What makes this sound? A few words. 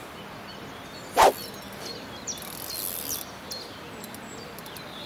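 birds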